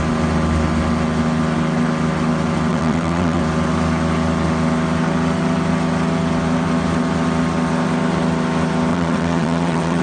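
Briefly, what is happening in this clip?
Ultralight aircraft's engine and propeller running steadily in cruising flight: a loud, even drone made of several steady tones that does not change pitch.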